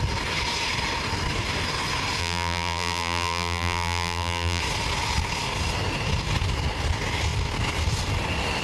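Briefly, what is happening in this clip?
Fighter jet engines whining steadily at taxi power. First an F-22 Raptor's steady high whine with low rumble.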